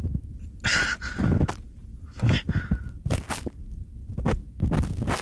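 Ear pick scraping and rubbing close to the microphone during an ear-cleaning session: about ten short, separate strokes, each with a soft low thud.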